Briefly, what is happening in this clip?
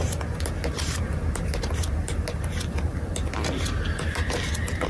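Pages of a thick, glossy photo book being turned by hand: many short paper flicks and rustles, over a low steady hum.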